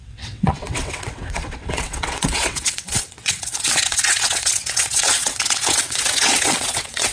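Foil trading-card pack wrapper crinkling and being torn open by hand. The faint rustle starts about half a second in and grows into a busier crackle from about three and a half seconds in.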